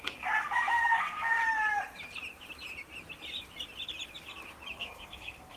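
Many young chicks peeping continuously in quick, high cheeps. From about half a second to two seconds in, a rooster crows once, louder than the chicks.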